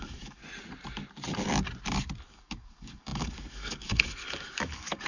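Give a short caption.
Plastic centre-console side trim of a Ford Focus Mk3 creaking and knocking as a plastic trim tool levers at its retaining clips.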